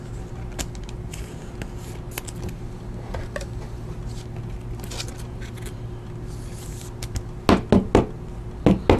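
Trading cards and packs being handled on a table: faint rustles and light clicks, then a run of sharp clicks and snaps about seven and a half seconds in.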